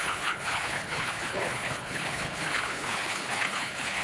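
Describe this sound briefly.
Steel pot of sheer yakh being turned by hand in its bed of crushed ice, giving a steady grinding, rubbing scrape of metal against ice as the milk mix freezes against the pot's sides.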